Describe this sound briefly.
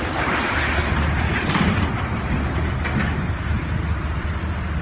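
Steady low rumble of vehicles.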